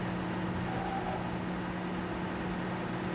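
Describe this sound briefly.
Steady drone of drilling rig machinery: a constant, even hum with a couple of held low tones under a wash of mechanical noise.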